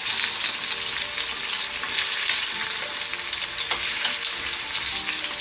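Chicken strips frying in hot sunflower and olive oil in a pan, a steady sizzle with crackling as more strips are dropped in. A few sharp clicks stand out around the middle.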